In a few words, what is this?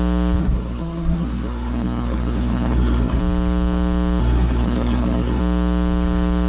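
wood lathe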